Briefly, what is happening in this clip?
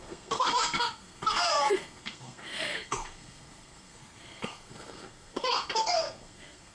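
Young baby laughing in bouts of squealing giggles.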